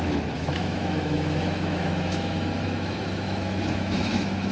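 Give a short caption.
Heavy goods truck's diesel engine running steadily as the truck pulls away, a low hum that slowly fades.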